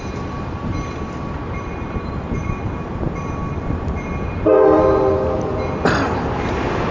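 Amtrak Capitol Corridor passenger train rolling slowly past as it departs the station, with a steady low rumble. About four and a half seconds in, the train horn sounds one chord blast of about a second and a half, followed by a single sharp knock.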